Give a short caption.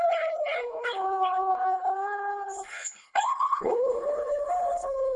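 A series of wolf and dog howls, often several voices overlapping in a chorus, gliding up and down in pitch in separate bouts with short breaks between them.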